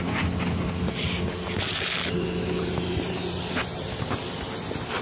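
Hand and tool handling noise: a few light clicks, then a knock and a short scraping rustle about two seconds in, over a steady hiss. The sound cuts off abruptly near the end.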